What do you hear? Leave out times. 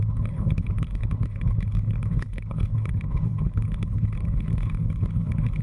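Wind buffeting and road rumble on a bicycle-mounted camera's microphone while riding in a race pack on a dirt road: a loud, steady low rumble.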